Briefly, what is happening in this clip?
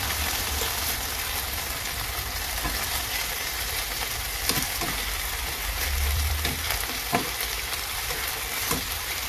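Chicken wings frying in oil in a frying pan, a steady sizzle, with a few light clicks as the pieces are turned over with tongs.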